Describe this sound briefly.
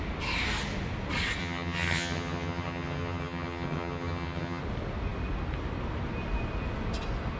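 Steady low rumble of an airport terminal's background noise.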